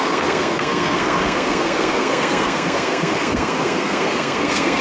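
Sea water washing and lapping against shoreline rocks, a steady rushing wash, with a few faint ticks over it.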